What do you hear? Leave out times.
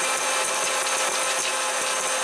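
Hot-air popcorn maker running: a loud, steady fan and motor drone.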